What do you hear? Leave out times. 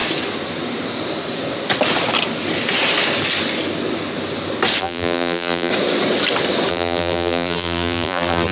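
Dead branches and sticks being handled and laid down in dry leaf litter, with steady rustling and several sharp knocks and cracks of wood.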